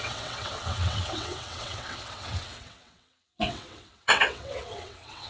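Prawns sizzling as they fry in hot oil in a wok, a steady hiss. About three seconds in the sound fades out for about a second, then comes back with two sharp clicks.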